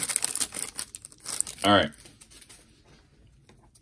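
Foil wrapper of a Panini Prizm basketball card hanger pack crinkling as it is torn open and peeled off the cards. It is a dense crackle that thins out after about a second.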